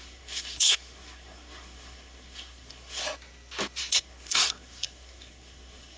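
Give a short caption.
Scattered light handling noises, short rubs, scrapes and clicks, as a borescope camera's cable is worked into a motorcycle's hollow upper frame member, over a steady low hum.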